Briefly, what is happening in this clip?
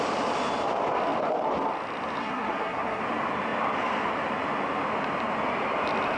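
Steady cabin noise inside a Moscow Metro 81-760/761 'Oka' subway car.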